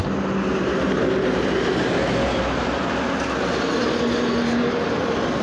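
Steady road traffic noise, with a motor vehicle's engine running.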